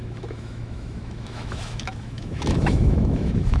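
Wind rumbling on the microphone over a low, steady hum, growing louder about three seconds in.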